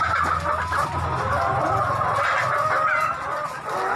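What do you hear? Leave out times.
A flock of brown laying hens clucking and calling, many voices overlapping in a continuous chatter.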